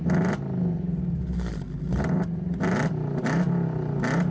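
Lada Priora's tuned exhaust: the four-cylinder engine idles steadily and is blipped in about six short, quick revs, each rising and falling sharply.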